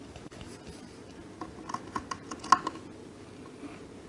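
A pet rat's claws scratching and clicking on a wooden tray: a scatter of faint, short clicks in the middle, with one sharper click near the end.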